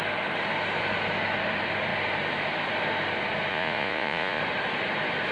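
Steady hiss with a low hum underneath, even in level, with no distinct events.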